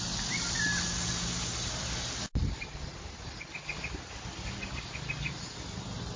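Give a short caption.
Outdoor ambience of birds chirping over a steady high hiss.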